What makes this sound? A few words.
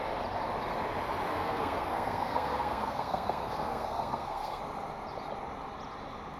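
jet aircraft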